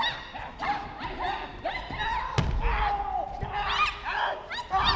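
Taekwon-do performers' sharp, high-pitched shouts (kihap), many in quick succession, with the heavy thud of a body hitting the padded mat about two and a half seconds in and another near the end.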